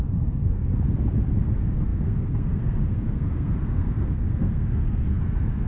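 Wind buffeting the microphone: a loud, steady low rumble with no voices.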